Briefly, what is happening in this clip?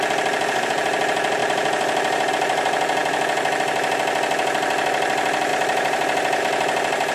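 A Stuart triple expansion model marine steam engine running steadily on live steam, with continuous mechanical clatter and steam exhaust.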